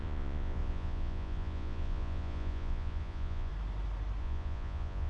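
A semi-truck's diesel engine running steadily, heard from inside the cab as a deep, even hum.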